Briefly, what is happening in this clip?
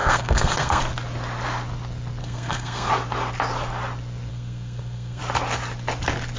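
Plastic packaging crinkling as the phone set's parts are unpacked and handled, in two spells, with a few sharp knocks as pieces are set down on the table.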